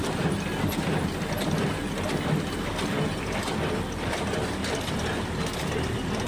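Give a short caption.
New Holland BC5060 small square baler running as it bales straw, its feeder and plunger mechanism clattering continuously, driven off the tractor's PTO shaft.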